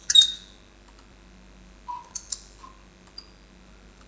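A few faint computer keyboard clicks, as keys are struck to type a terminal command. The loudest comes just under half a second in, with weaker ones about two to three seconds in.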